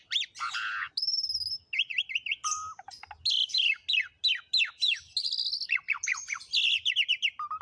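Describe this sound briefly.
Asian pied starling (jalak suren) singing nonstop in a long, varied run of whistles, fast rattling trills and harsher notes, with only brief pauses.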